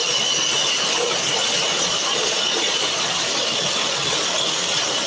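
Scroll saw running steadily, its fine modified-geometry blade cutting a pierced pattern through a thin wooden panel, with a constant high whine over the cutting noise.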